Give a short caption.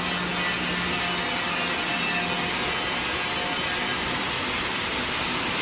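Cleated sidewall conveyor belt of an inclined elevator, running and rubbing against its metal frame with a steady scraping noise.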